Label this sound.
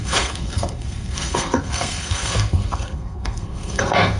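tool handling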